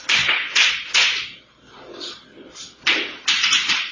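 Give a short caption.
Writing and drawing strokes on a lecture board: quick scratchy strokes in bunches.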